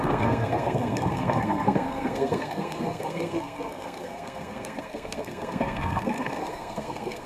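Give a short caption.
Underwater sound heard through a dive camera: rushing water and gurgling bubbles.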